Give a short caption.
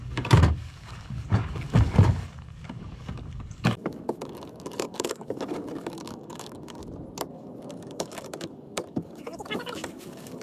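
Easy Eddy three-piece modular paddle board's hard shell being handled.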